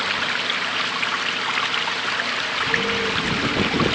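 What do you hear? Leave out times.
River water rushing steadily over rocks, an even, unbroken rush.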